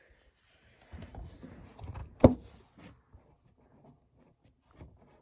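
Low rumbling and bumping, like a phone being handled, with a single sharp click about two seconds in, then a few faint ticks.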